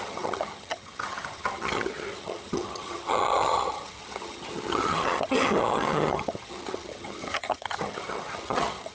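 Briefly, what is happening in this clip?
Scattered knocks, scuffs and rustling of people clambering over rock in a cave passage.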